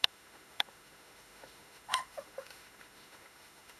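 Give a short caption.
Thirteen-day-old Newfoundland puppies giving short, high, wavering squeaks.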